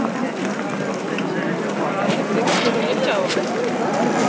København, Denmark - Christiania anarchist disctrict
A short walk into the Christiania district, a free area motivated by anarchism. People discussing, drinking a lot, and buying drugs to sellers.